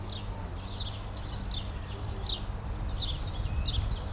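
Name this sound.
bird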